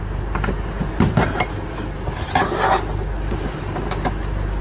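Plastic rod of a magnetic levitation set being fitted into its plastic base: a sharp knock about a second in, then plastic scraping and rubbing, with a few light clicks.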